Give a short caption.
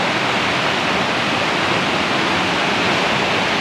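Rain-swollen mountain stream rushing over rocks in white-water rapids, a steady full rush of water.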